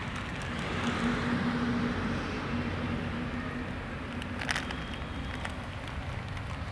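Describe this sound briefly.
Steady outdoor background noise.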